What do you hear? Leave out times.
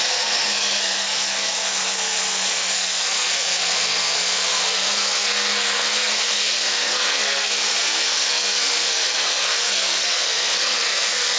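Turbocharged diesel engine of a limited pro stock pulling tractor at full throttle under load during a pull.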